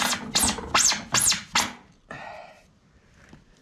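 Hand-tool scraping strokes on the old roof cable-entry fitting as it is worked loose, about three strokes a second for two seconds, then one short rasp.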